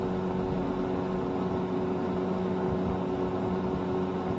Soundscapes > Indoors
A recording of a fan heater under a desk in an office.
Air-conditioner, Appliance, compressor, Fan, Heater, Office